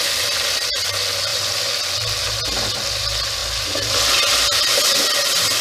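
Chopped tomatoes sizzling in hot oil with fried onions in a metal pot while a wooden spoon stirs them. The sizzle is a steady hiss that swells a little about four seconds in.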